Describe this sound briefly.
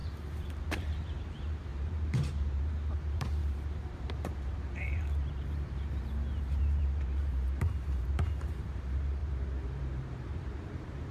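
Basketball bouncing on a concrete court.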